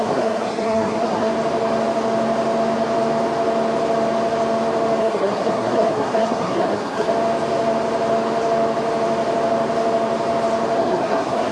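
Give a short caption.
Giddings & Lewis 340T horizontal boring mill starting up and running.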